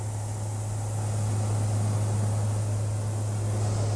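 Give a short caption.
Cabin noise of a Maule single-engine light aircraft in cruise: a steady drone from the piston engine and propeller.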